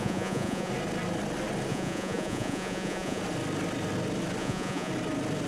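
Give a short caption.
Airbus H145 twin-turbine air ambulance helicopter lifting off and climbing away overhead: continuous rotor and turbine noise.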